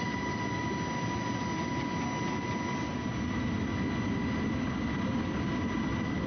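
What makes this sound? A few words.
ship launch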